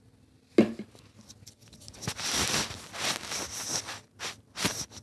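Handling noise of a phone being propped up against a book: a sharp knock about half a second in, then rustling and scraping, and a few clicks near the end.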